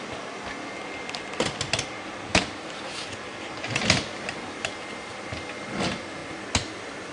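Knocks and clunks of a camera tripod being carried and set down, a handful of them scattered irregularly, the loudest about four seconds in. A steady hiss runs underneath.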